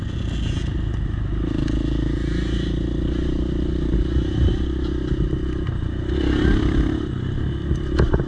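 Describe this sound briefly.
Dirt bike engine running hard on a trail ride.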